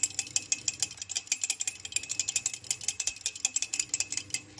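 Metal cutlery clinking quickly and steadily against a mug while whisking egg, oil, milk and sugar into a chocolate mug cake batter. The clinking stops at the end.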